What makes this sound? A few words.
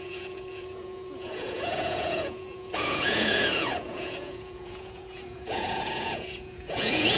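RC car motor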